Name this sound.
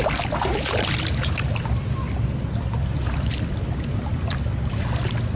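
water splashing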